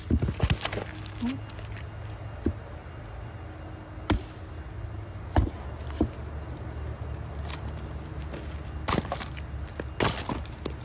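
Firewood being split with an axe: about seven sharp wooden chopping strikes, spaced unevenly one to a few seconds apart, as split pieces drop onto the woodpile.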